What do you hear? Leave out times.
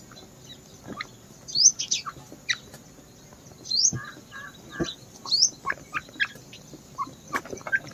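Young grey francolins pecking at crumbled feed on bare ground: sharp taps of beaks on the earth mixed with many short, high chirps and soft clucks.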